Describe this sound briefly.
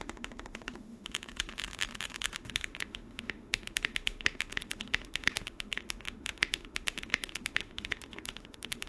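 Fast typing on a custom 60% mechanical keyboard: an acrylic Tofu60 case, a polycarbonate plate, and lubed and filmed Everglide Aqua King linear switches. It comes as runs of quick keystrokes with short pauses.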